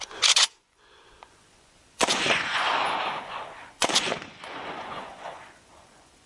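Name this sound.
rifle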